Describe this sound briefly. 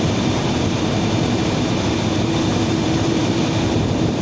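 Steady drone of steam power-plant machinery, a constant rushing noise with a hum and a few fixed high tones over it.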